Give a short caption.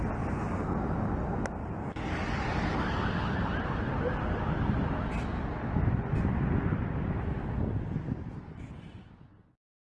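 Toronto CLRV streetcar rolling through the depot yard, a steady whine over the rumble of its wheels on the rails.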